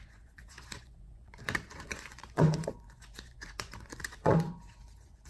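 A deck of rune cards being shuffled by hand: a light rustle and flicking of card against card. Three sharp slaps stand out, about two, three and nearly four and a half seconds in.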